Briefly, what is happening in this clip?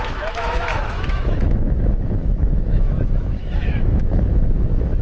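Storm wind buffeting the microphone: a loud, continuous low rumble.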